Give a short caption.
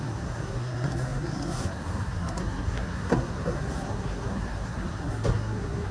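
Low steady rumble of a car engine and road noise as a car pulls up, with a few sharp knocks.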